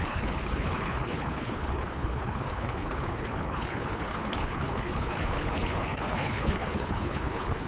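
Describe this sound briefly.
Steady rain falling on a sheet-metal roof: an even hiss with scattered sharp ticks of single drops.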